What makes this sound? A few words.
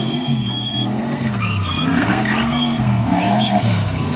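car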